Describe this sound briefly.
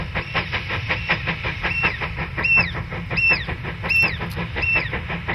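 South African Railways Class NGG11 narrow-gauge Garratt steam locomotive working a train.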